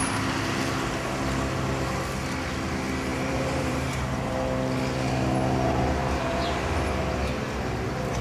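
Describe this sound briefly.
Road traffic.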